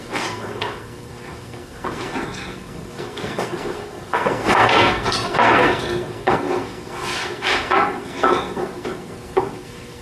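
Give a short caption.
Metal-on-metal clanking and scraping as the heavy tool turret of a Tormach CNC lathe is worked into place on its mounting screws and slots. It comes in several separate bursts of clatter with a faint ringing.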